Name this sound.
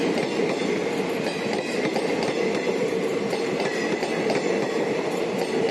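train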